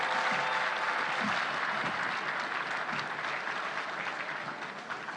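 Large crowd applauding, the clapping slowly dying down.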